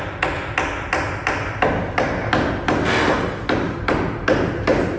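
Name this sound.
hammer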